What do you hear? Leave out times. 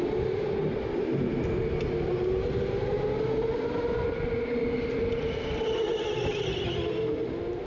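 Electric go-kart's motor whining while driven, its pitch rising and falling with speed, over rumbling tyre and chassis noise.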